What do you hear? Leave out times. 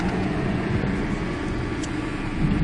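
Car driving on a paved road, heard from inside the cabin.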